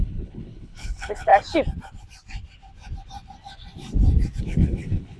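Wet sand being scrubbed by hand against an aluminium cooking pot: a gritty rubbing and rasping. There is a brief falling squeak about one and a half seconds in, and low gusts of wind on the microphone near the end.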